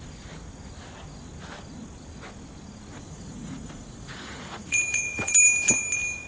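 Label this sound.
metal clinking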